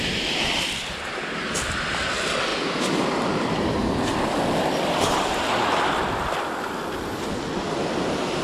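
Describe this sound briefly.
Sea waves breaking on a shingle beach.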